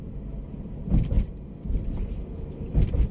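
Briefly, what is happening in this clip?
Car cabin road noise while driving on a toll road: a steady low rumble of engine and tyres.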